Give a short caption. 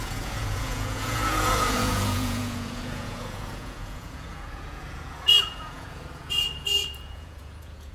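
Background road traffic.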